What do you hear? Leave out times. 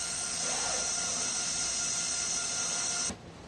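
Factory machinery in a robotic assembly cell.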